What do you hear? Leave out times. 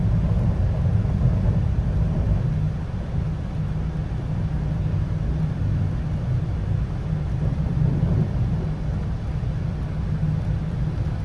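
Steady low rumble of an electric commuter train running along the track, heard from inside the passenger car.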